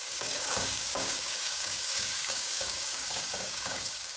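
Ground beef, onion, bell pepper and tomato paste sizzling in a coated frying pan as a wooden spoon stirs through it, with a few light scrapes and knocks of the spoon on the pan. The tomato paste is being fried to cook off its raw taste.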